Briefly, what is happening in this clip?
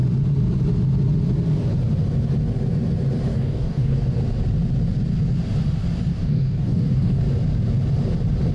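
Steady, deep rush of airflow inside a glider's cockpit in flight.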